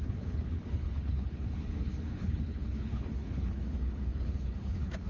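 Road and engine noise inside a moving car's cabin: a steady low rumble, with a single click near the end.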